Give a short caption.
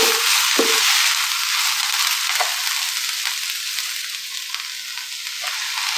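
Vegetable hakka noodle stir-fry sizzling in hot oil in a pan.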